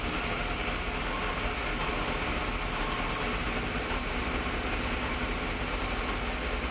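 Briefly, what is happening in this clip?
SB2 small-block Chevrolet race V8, carbureted, running on an engine dyno. It runs steadily at low revs for about the first two-thirds.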